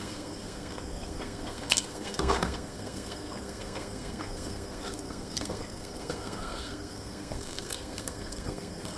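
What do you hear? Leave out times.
A man chewing handfuls of rice and chicken close to the microphone.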